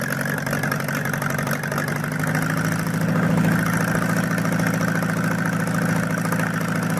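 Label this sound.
tractor engine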